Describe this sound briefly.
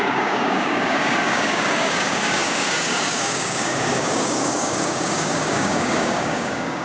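Finnair Embraer 190 jet on final approach with landing gear down, its twin turbofan engines at approach thrust.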